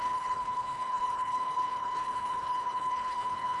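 Steady, high-pitched broadcast line-up test tone on a news agency's audio feed, held at one even pitch over a light hiss. It cuts off abruptly just before the end.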